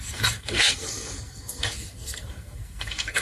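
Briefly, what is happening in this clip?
Light clicks and knocks of a glass ink bottle and glass dip pen being handled and set down on a tabletop: a few separate taps.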